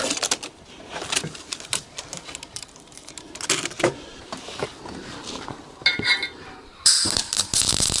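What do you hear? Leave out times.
Light scraping, clicking and rustling of hand work, as a nest is cleared out of the excavator's quick attach.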